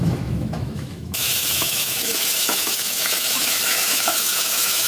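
Onion, ginger, tomato and chillies sautéing in hot oil in a pot: steady sizzling that starts abruptly about a second in, after a low hum, with a few light clicks from the utensil stirring.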